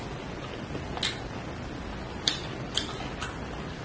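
Mouth eating sounds from chewing fried egg: a handful of short, wet smacks and clicks of the lips and tongue at irregular intervals over a low steady hiss.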